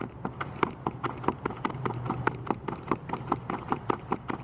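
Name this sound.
battle rope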